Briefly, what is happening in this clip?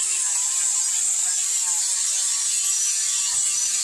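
Electric angle grinder with a sanding disc smoothing a wooden hoe handle: a steady motor whine whose pitch wavers up and down as the disc is pressed and drawn along the wood, over a high sanding hiss.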